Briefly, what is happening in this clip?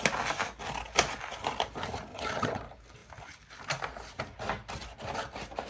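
Scissors cutting paper in irregular, uneven snips, with paper rustling between the cuts.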